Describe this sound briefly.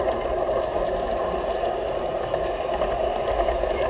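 G-scale garden railway train running, heard from a camera riding on it: a steady whir of its electric motor and gearing with a low rumble, and scattered clicks and rattles from the wheels on the track.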